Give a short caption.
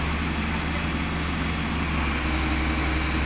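Heavy diesel engine idling steadily, the low hum of the lowbed truck hauling the excavator.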